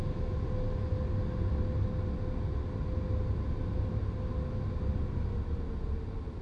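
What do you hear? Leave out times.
Car wash air dryer blowers running: a loud, steady rush of air with a low rumble and a steady whine.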